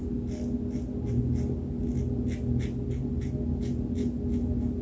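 Safety razor scraping through lathered stubble in short, quick strokes, about two to three a second, faint.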